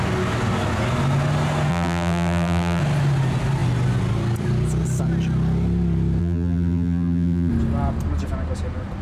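Lamborghini Aventador's V12 running at low revs as the car creeps past, a steady deep drone that is loudest in the middle and eases off near the end.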